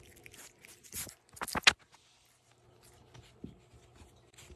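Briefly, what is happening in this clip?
Puppies chewing and tugging a rope toy on carpet: scattered small scrapes and clicks.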